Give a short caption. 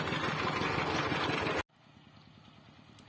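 Changfa 1115 single-cylinder diesel engine of a motor van being started.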